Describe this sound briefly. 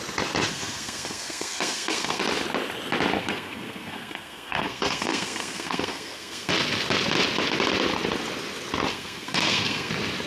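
Aerial fireworks display going off continuously.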